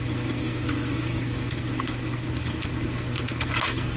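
Light plastic clicks and taps as a Printoss instant photo printer's folding plastic body is opened and handled: a few scattered clicks, the sharpest one just before the end, over a steady low hum.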